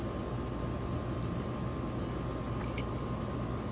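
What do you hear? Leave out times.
Steady outdoor background with a faint, unbroken insect drone over a constant low hiss.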